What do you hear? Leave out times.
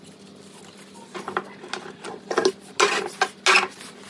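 Carbon-fibre drone frame parts being handled.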